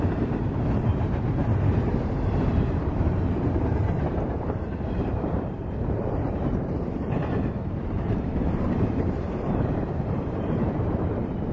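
Double-stack intermodal container cars of a CSX freight train rolling past, a steady rumble of steel wheels on rail.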